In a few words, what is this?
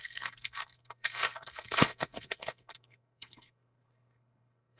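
card pack wrapper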